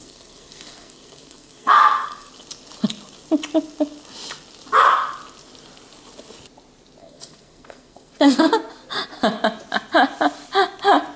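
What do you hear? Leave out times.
Beef sizzling on a cast-iron grill pan.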